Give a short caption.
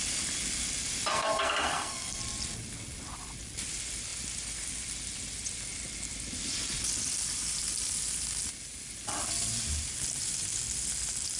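Thick porterhouse steak and its dripping fat sizzling on the V-channel grates of a wood-fired Argentine-style grill.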